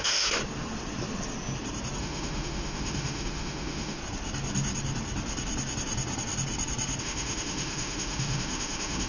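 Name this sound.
colored pencil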